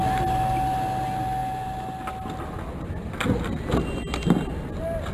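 A fire engine's pump and hose running steadily with a held tone, spraying water, until the sound cuts out about two and a half seconds in. Then come a few sharp knocks and clatters.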